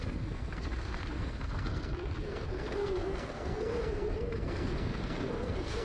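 Mountain bike ridden fast down a rough downhill trail: wind rushing over the camera's microphone, tyres on dirt and the bike rattling over bumps, with a whirring tone that wavers up and down in pitch.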